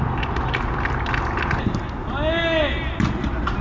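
Footballs being kicked on a grass training pitch: a string of sharp kicks and touches, with one much harder strike a little after three seconds in. Players' shouts come in between.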